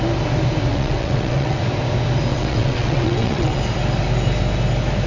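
C751A metro car standing at a station with its doors open: a steady low hum from the car's onboard equipment, with no motor or wheel sound.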